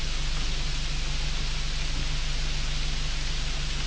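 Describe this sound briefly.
Steady hissing noise with a low hum underneath.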